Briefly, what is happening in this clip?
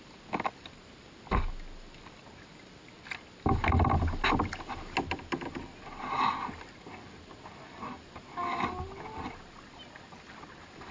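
Kayak paddling close to the deck: paddle strokes splashing now and then, with sharp knocks of the paddle against the kayak.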